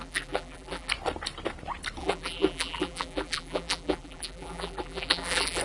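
Close-miked chewing and lip-smacking while eating a blistered green chili pepper (tiger-skin pepper) in chili sauce: an irregular run of short mouth clicks and smacks, several a second, thickening near the end as she takes another bite.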